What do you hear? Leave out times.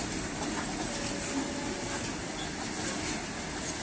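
Freight train of open-top box wagons passing at speed: a steady rumble of steel wheels on the rails, with scattered clacks as the wheels run over rail joints.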